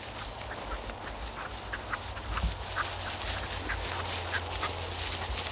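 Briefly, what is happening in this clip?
Wind buffeting the microphone, with light, scattered rustling and crunching of dry grass and stubble underfoot.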